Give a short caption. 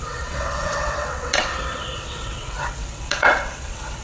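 Chopsticks and a silicone spatula scraping thick custard out of a metal saucepan and knocking against the pan and a ceramic bowl. There are a few sharp taps.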